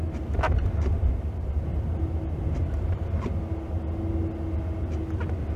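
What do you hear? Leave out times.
Car driving slowly on a snow-covered road, heard from inside the cabin: a steady low rumble of tyres and engine, with scattered light knocks.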